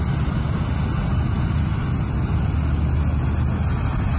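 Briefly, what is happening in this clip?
Kartar Crop Cruiser combine harvester running steadily while cutting the crop: a constant low engine drone.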